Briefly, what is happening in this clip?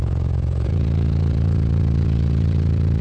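Car audio subwoofers playing very loud, sustained bass notes heard inside the vehicle's cabin.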